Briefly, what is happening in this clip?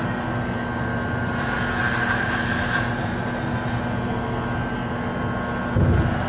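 Electric hair clippers running with a steady buzz as they cut hair at the back of the head.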